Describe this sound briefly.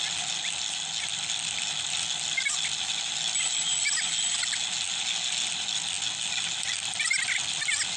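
Steady rushing hiss of a bicycle ride, wind and tyres on the microphone.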